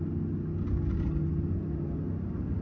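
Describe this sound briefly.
Hyundai 330 excavator's diesel engine and hydraulics running steadily under load through the dig, swing and dump cycle, heard from the cab, with a few brief louder noises of soil and bucket work.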